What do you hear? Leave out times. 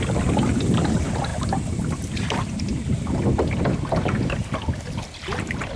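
Wooden canoe paddle stroking through lake water.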